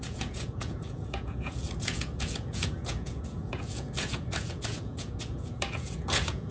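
A tarot deck being shuffled by hand, the cards slipping from one hand to the other in a run of quick, irregular soft clicks, a little louder about six seconds in.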